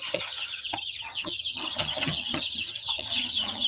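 A crowd of baby chicks peeping constantly in a brooder, many short, high, falling chirps overlapping. Scattered taps and knocks of the plastic feeder being handled.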